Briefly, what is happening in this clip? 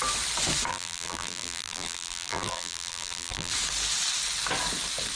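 Diced chicken and red onion sizzling in butter in a nonstick wok.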